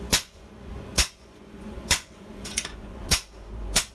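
Hand hammer striking the top die of a blacksmith's guillotine tool, forging a red-hot square piece of steel held between the dies: about six sharp metal-on-metal blows, evenly spaced a little under a second apart, one of them lighter.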